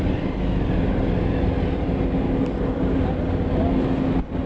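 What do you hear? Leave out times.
Loud steady engine rumble with a steady drone through it, from a motorcycle stopped right beside heavy earth-moving machinery.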